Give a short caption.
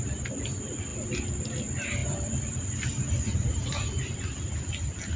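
Insects trilling in a steady high-pitched drone, with faint scattered chirps and ticks.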